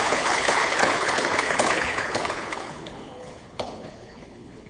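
Audience applauding, the clapping dying away about three seconds in; a single sharp knock follows about four seconds in.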